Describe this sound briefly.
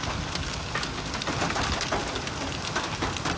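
Heavy rain mixed with small hail pelting a road in a steady dense hiss, with scattered sharp ticks.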